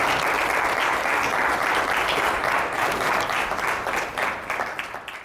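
Audience applauding, a dense patter of many hands clapping that slowly weakens and fades out near the end.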